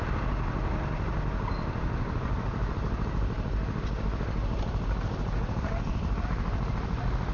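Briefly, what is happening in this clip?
Motor scooter riding along a street: the small engine running with steady road and wind rumble on the camera.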